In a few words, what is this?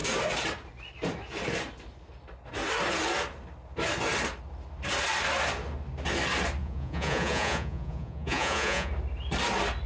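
kitten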